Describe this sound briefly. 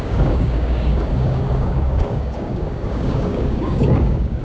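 Reverchon log flume boat ploughing through the water after a drop.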